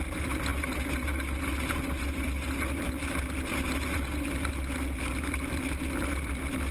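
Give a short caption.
Loud, steady rush of wind over an open-frame ultralight and the camera's microphone in flight.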